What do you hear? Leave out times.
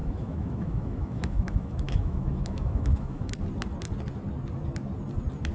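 Split firewood logs burning in an open fire.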